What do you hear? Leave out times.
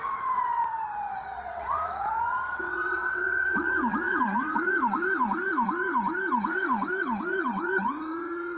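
Several emergency vehicle sirens sounding at once, switching between slow rising-and-falling wails and fast yelps, with one lower-pitched siren among them.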